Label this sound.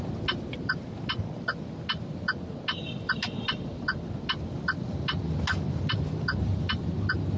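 turn signal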